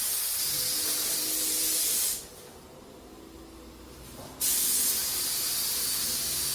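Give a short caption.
Compressed-air spray gun spraying Raptor bed liner: a loud, steady hiss of air and atomised coating that stops and starts as the trigger is let go.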